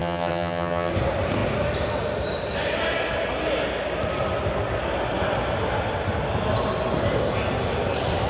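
Basketballs bouncing on a hardwood gym floor, irregular thuds from several balls at once, over the chatter of players' voices, all echoing in a large gym.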